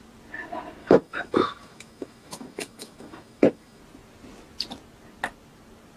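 Scattered soft clicks and taps from people signing, with two louder knocks, about a second in and just past the middle, over a faint steady hum.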